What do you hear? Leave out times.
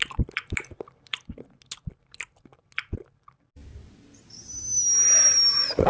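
Dog sounds.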